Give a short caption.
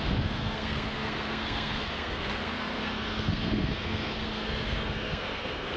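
Cars driving slowly through deep floodwater on a street, their tyres pushing water aside in a steady wash of splashing and spray over the engines running.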